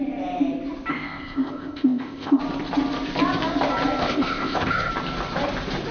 善化堂, 埔里鎮珠格里 - Community Theatre and chanting
Community Theatre courses, On the square in the temple chanting, Rainy Day